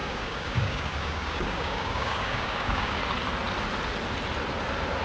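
City street traffic noise: a steady rush of passing vehicles, swelling as one goes by about two seconds in, with two short low thumps early on.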